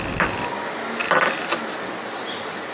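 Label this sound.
power tool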